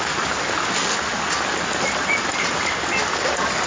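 Steady rain on wet ground, an even hiss with a few faint tick-like drops.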